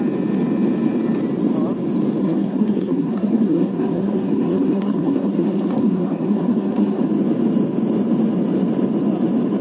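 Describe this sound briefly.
Cabin noise of an Airbus A320-family airliner in flight, heard from a window seat: a steady, dense rush of engines and airflow with a faint steady tone. Faint passenger voices come and go under it.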